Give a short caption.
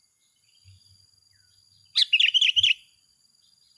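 Sooty-headed bulbuls calling in short, loud chattering bursts.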